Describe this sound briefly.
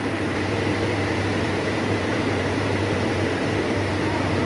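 A steady mechanical hum with a low drone, from a machine running.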